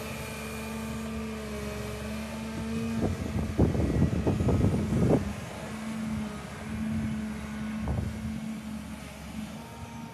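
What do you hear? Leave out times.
Volvo EC290BLC crawler excavator's diesel engine running steadily with hydraulic work as the machine slews and moves its boom and bucket.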